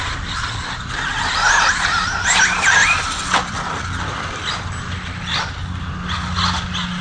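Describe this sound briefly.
Traxxas Bandito RC buggy with a Velineon VXL-3s brushless motor, whining up and down in pitch in repeated bursts of throttle as it is driven, with knocks and scrapes from the tyres and chassis over rough ground.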